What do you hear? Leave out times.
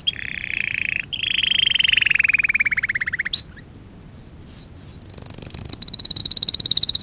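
Domestic canary singing: long rolled trills broken by short pauses.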